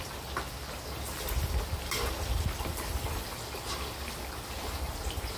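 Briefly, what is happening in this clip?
Pork belly cubes cooking in a wok, bubbling and sizzling faintly over a steady low rumble.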